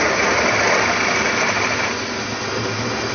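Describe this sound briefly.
Milling machine running with a twist drill cutting a blind tapping-size hole in a metal tool-holder block.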